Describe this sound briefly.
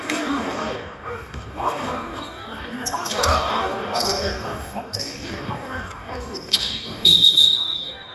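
Basketball game in a large sports hall: a ball bouncing on the wooden court and players' voices calling out, echoing around the hall.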